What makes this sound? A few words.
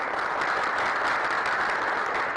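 applause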